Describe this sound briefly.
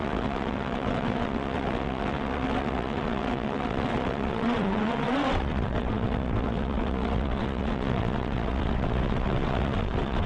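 Drone's electric motors and propellers humming loudly, as picked up by its onboard camera, over a steady rushing noise.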